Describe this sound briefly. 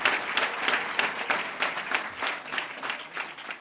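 An audience applauding.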